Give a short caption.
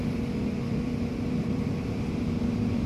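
Street sweeper truck running, a steady drone with a constant low hum.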